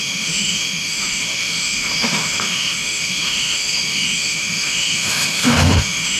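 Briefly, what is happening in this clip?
Night insect chorus trilling steadily in several high-pitched layers.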